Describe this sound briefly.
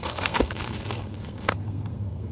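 Gritty sand-cement chunks crumbling onto a wet pile, in crackly bursts.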